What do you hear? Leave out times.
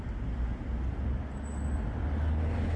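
Road traffic passing on a wet road.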